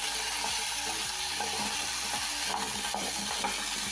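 Potato chunks sizzling steadily in hot oil in a metal pan, with a wooden spoon stirring them and scraping against the pan in short strokes.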